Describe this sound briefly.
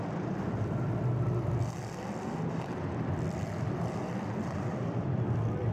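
Demolition derby cars' engines running loudly and continuously across the arena floor.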